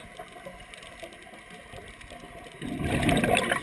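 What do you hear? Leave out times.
Scuba regulator exhaust bubbles rushing and gurgling, heard underwater.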